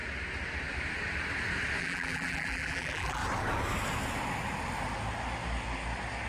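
Rushing noise of a passing vehicle, swelling to a peak about three seconds in and then fading away.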